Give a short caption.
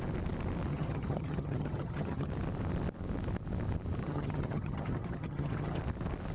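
DJI Phantom quadcopter's electric motors and propellers running in flight, a loud steady buzzing drone with wind buffeting the microphone.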